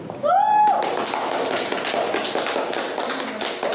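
A small group of people clapping by hand: a dense patter of claps that starts about a second in, just after one voice calls out, rising in pitch.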